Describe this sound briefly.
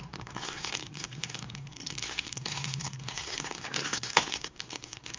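The paper wrapper of a 1991 Topps baseball card pack crinkling and tearing as it is peeled open by hand.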